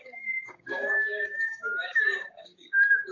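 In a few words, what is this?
whistling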